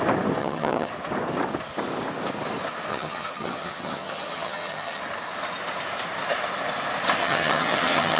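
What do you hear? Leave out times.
A BR Class 50 diesel-electric locomotive hauling a passenger train past, its English Electric engine running and its wheels clattering over the rail joints.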